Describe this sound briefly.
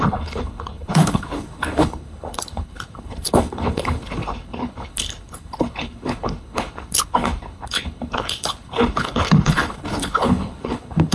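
Close-up eating sounds of kadhi chawal eaten by hand: chewing and crunching, lip smacks and wet squelches of fingers mixing rice into the curry, in short irregular clicks.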